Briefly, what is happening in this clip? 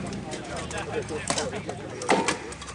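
Indistinct voices talking, with a few sharp knocks in between.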